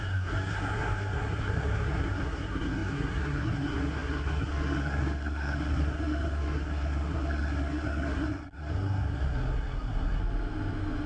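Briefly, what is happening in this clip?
Rotec R3600 nine-cylinder radial engine of a Hatz biplane running in flight, mixed with propeller and wind noise; the engine note rises and falls with changes in power.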